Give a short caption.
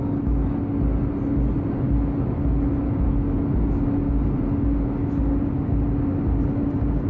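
Jet airliner cabin noise at cruise, heard from a seat by the wing: a loud, constant rush of air with a steady droning hum running through it.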